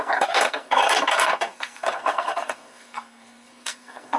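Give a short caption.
Steel square tubing and flat strap clinking and clattering against each other and the metal bench as the parts of a nut cracker are handled and fitted together.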